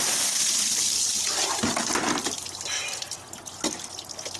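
A plastic tub of ice water dumped over a person, the water splashing down onto him and the ground for about two and a half seconds before trailing off. A sharp knock sounds about three and a half seconds in.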